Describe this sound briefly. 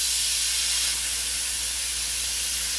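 CNC plasma cutter torch cutting steel plate: a loud, steady hiss.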